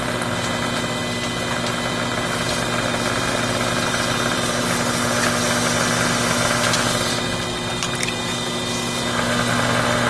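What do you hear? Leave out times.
Skutt Prodigy electric potter's wheel running with a steady hum while wet porcelain is coned up and down under the hands.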